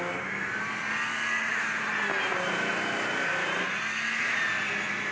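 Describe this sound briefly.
An engine running steadily with a constant low drone.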